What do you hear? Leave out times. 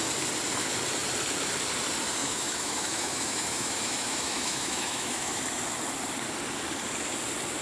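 Drinking water gushing from a burst water main.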